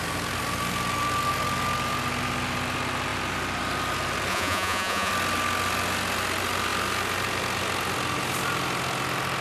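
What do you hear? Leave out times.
FIAT 480 tractor's diesel engine running steadily under load, driving a wheat thresher through its PTO, with the thresher's drum and belts humming along.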